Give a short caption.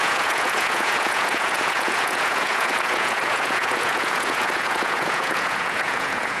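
Audience applauding steadily: a large crowd clapping.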